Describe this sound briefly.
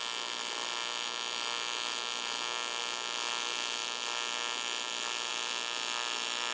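AC TIG welding arc buzzing steadily from a 250 A AC/DC TIG welder set to about 160 A with a 110 Hz AC frequency and 40% balance.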